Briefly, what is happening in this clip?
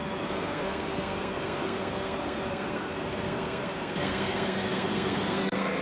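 Steady hiss of steam venting from steam locomotive 3801, a C38-class Pacific.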